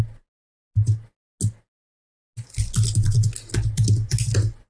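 Typing on a computer keyboard: a few single keystrokes, then a quick run of keys from about two and a half seconds in.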